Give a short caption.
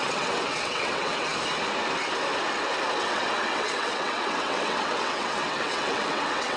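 Freight train rolling steadily past behind a BB 26000 electric locomotive: a continuous rumble of open box and flat wagons on the rails, with faint wheel squeal and scattered clicks over the rail joints.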